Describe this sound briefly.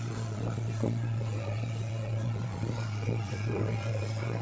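Motorboat engine running steadily at towing speed with a constant low hum, over the rush of the churning wake and irregular splashes of water.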